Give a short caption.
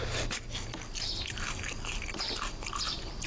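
Close-miked chewing of a mouthful of instant noodles in a spicy chicken-feet salad: many small wet clicks and smacks throughout, over a low steady hum.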